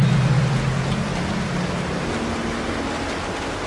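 Low, dark ambient drone from the background score, fading away over the first two seconds and leaving a faint steady hum.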